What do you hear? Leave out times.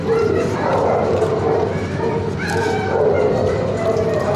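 Dogs barking in a shelter kennel block.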